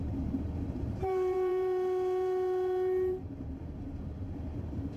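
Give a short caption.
TransAdelaide 2000 class 'Jumbo' diesel railcar under way, heard from the front cab: steady running noise of the train on the rails with a low hum.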